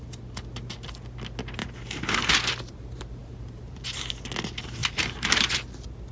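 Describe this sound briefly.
Thin Bible paper pages being turned by hand.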